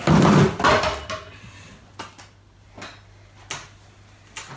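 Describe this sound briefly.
Stunt scooter clattering on a wooden ramp and concrete floor.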